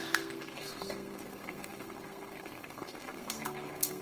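Hot pot of broth boiling on an electric cooker, a steady bubbling. A brief sharp click comes about a third of a second in.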